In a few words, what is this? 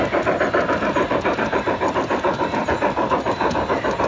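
model train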